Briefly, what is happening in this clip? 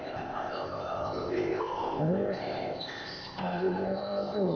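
Basketball bouncing on a hard concrete court during live play in a large, reverberant gym, with repeated knocks of the ball and players and spectators shouting over it.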